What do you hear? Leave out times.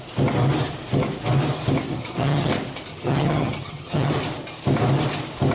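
Power press running a progressive stamping die.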